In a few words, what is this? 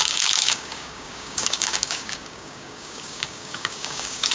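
parchment paper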